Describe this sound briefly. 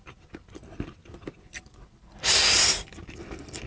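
Close-miked chewing and mouth sounds of someone eating fried instant noodles and oden, a steady run of small wet clicks.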